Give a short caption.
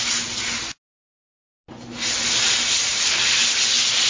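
Steam cleaner jetting steam onto an ice machine's metal evaporator grid for sanitising.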